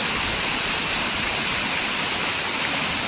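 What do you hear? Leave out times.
Waterfall pouring over a rock face into a pool, a steady rush of falling water.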